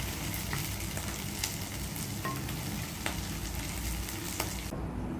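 Sliced onions and garlic sizzling in hot oil in a nonstick wok while being stirred with a wooden spatula, with a few sharp knocks of the spatula against the pan. The sizzle cuts off abruptly about four and a half seconds in, leaving a quieter sound.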